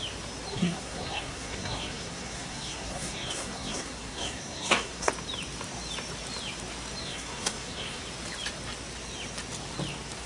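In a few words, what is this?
bird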